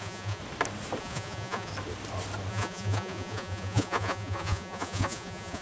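Scattered, irregular light clicks and rustles of footsteps on dry forest litter and thin wooden poles being handled and bent against a log frame.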